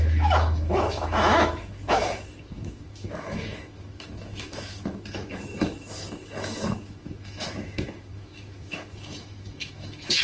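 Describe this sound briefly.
Labrador puppy moving about inside a plastic transport crate, its claws scratching and knocking irregularly on the crate floor and bedding.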